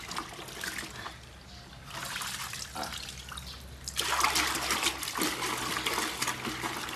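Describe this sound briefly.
Water splashing and sloshing in a plastic bucket as a chicken is dunked and washed by hand, with water running off its feathers back into the bucket.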